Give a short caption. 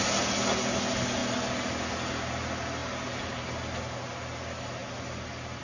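Diesel engines of JNR KiHa 58-series railcars running steadily.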